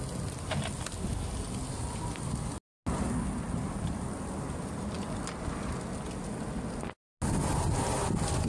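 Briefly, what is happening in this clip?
Wind buffeting the microphone beside a charcoal grill.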